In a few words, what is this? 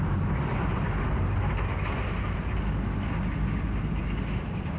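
vehicle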